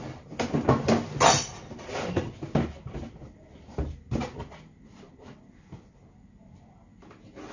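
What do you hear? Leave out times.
Corrugated cardboard box flaps being handled, bent and creased by hand.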